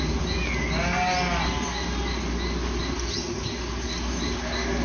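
Outdoor background sound: a steady low rumble under a faint high chirp that repeats about three times a second, with a short animal call rising and falling in pitch about a second in.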